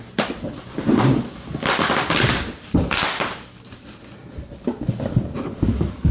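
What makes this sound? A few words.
packing paper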